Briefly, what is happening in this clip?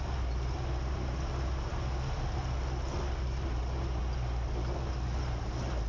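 Willys CJ-2A Jeep driving slowly over dirt and gravel on ATV tires, its four-cylinder engine running steadily, heard from a camera mounted low on the Jeep.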